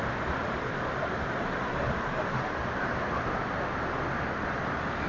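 Steady rushing roar of a muddy mountain river in spate, swollen by rain.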